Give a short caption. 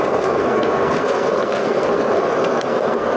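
Skateboard wheels rolling over concrete.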